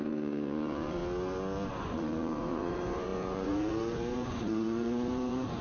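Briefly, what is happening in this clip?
Motorcycle engine accelerating through the gears, heard from the rider's position: the pitch climbs, drops sharply at each upshift and climbs again, several times over, with wind rushing over the microphone.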